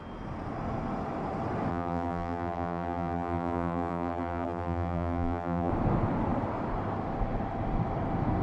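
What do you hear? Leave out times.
JR Kyushu 813 series electric multiple unit pulling into a station, its wheels rumbling on the rails as it slows.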